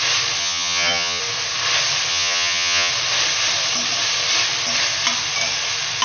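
Chopped vegetables (onion, carrot, cabbage, green chilli) sizzling in hot oil as they are stir-fried, with a few short clicks and scrapes of the stirring utensil against the pan.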